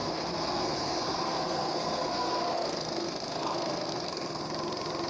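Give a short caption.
Small gasoline engine of a motorized wagon go-kart running hard under load.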